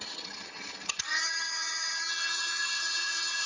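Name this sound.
hydraulic pump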